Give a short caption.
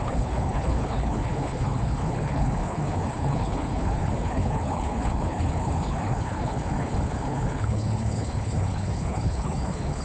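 Summer insects chirping outdoors.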